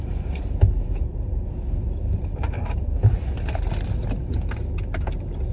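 Light clicks and rustles of small objects being handled inside a car, over a steady low rumble.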